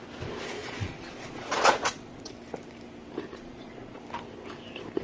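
Close-up eating sounds: bites into crispy fried chicken and chewing, with small clicks and smacks and one louder crunch about one and a half seconds in.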